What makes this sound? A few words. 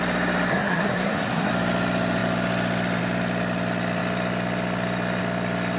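diesel generator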